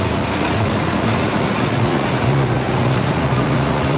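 A treadmill running at speed with a toy truck model driving on its belt: a steady whir of the belt, tyres and drivetrain over a low motor hum. The hum rises in pitch about one and a half seconds in as the belt speeds up.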